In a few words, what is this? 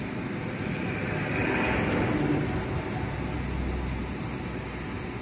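waterfall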